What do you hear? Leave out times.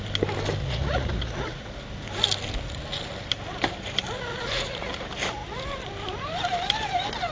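Small electric RC rock crawler's motor and gear drive whining as it crawls over rocks and up loose wooden boards, with knocks of tyres and chassis on the wood.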